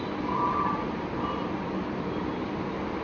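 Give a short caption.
Steady room hum.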